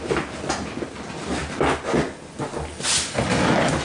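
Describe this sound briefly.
Irregular handling noises: soft knocks, shuffles and rustles from someone getting up from an office chair and swapping one pair of boots for another.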